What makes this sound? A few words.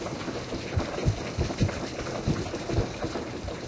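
rain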